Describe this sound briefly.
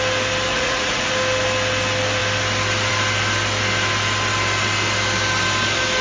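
Three Nidec W12E12BS11B5-57 6500 RPM server fans on a water-cooling radiator spinning up.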